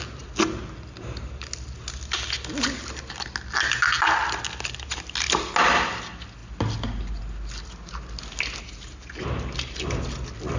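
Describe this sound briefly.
Thin clear plastic slime tube squeezed and handled, crackling and clicking irregularly, with a few louder crinkling bursts.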